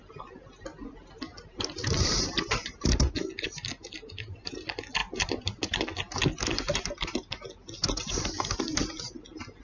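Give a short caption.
A kitten suckling on a human earlobe: a quick, irregular run of small wet clicks and smacks from its mouth, with a couple of brief rustles.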